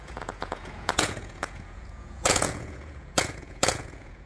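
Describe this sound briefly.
1.4G close-proximity fireworks going off: about thirty sharp reports at irregular intervals, often several in quick succession, over a steady low rumble.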